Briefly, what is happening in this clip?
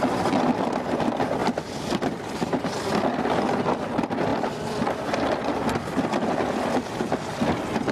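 Alpine slide sled running down its track: a loud, steady rushing rumble with no breaks.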